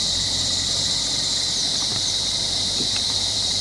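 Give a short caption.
Steady, loud shrill chorus of insects.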